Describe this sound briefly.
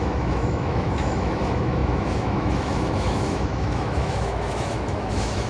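Running noise of an MTR Island Line M-Train (Metro-Cammell EMU) heard from inside the passenger car: a steady, loud rumble of wheels on rail, with a few faint clicks from the track.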